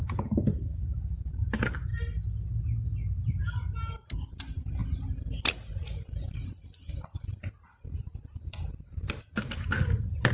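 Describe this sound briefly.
Steel pliers and a screwdriver clicking and scraping on a scooter's centrifugal clutch shoe assembly as its shoe return springs are prised off.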